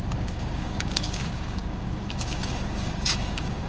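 Crisp crunching and chewing of a bite of a fried chicken sandwich topped with Cheetos: scattered short crackly clicks. Underneath runs a steady low hum from the car.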